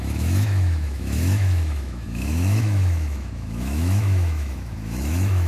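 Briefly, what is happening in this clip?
Shifty 900 motorcycle's Fiat 127 four-cylinder car engine being revved over and over.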